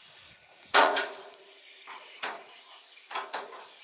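A sharp metal clank about a second in that rings briefly, then a few lighter knocks and clicks, from work on the hydraulic hose fittings of an excavator's boom cylinder as the oil lines are undone.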